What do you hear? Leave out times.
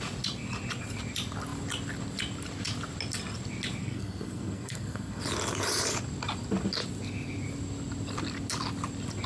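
Close-up eating sounds: chewing and biting grilled beef rolls wrapped around enoki mushrooms.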